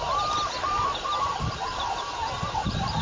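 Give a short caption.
Wild birds calling.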